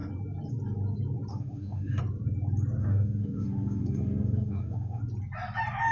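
Tofu frying in a wok of hot oil, a steady low bubbling. About five and a half seconds in, a rooster starts crowing loudly.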